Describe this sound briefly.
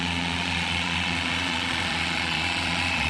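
Diesel engines of crawler-track rice combine harvesters running steadily.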